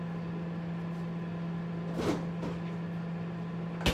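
Microwave oven running with a steady low hum while it heats a cup of water. Two short knocks come about two seconds apart, the second one sharper.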